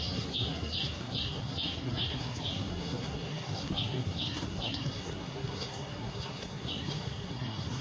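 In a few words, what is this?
bird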